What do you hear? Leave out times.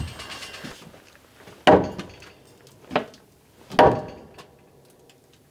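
Hammer blows on a timber roof frame.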